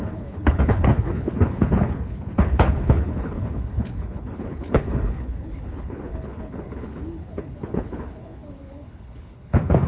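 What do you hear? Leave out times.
Aerial fireworks shells bursting over a river.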